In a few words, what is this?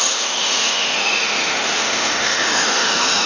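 table saw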